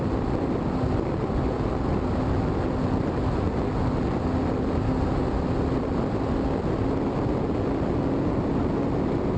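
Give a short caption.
HobbyZone Super Cub RC airplane in flight, recorded on board: its electric motor and propeller hold a steady droning tone that shifts slightly in pitch now and then, under heavy wind rush on the microphone.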